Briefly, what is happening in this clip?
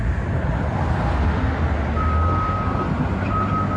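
Diesel engine of a Caterpillar 950K wheel loader running under load as it works its bucket.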